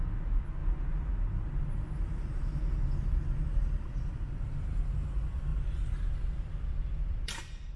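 Steady low rumble of a car driving in city traffic, with one short, sharp hiss a little under seven and a half seconds in.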